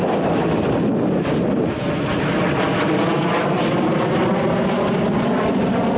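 Loud, steady jet noise from a B-2A Spirit stealth bomber's four General Electric F118 turbofan engines as it flies past low overhead.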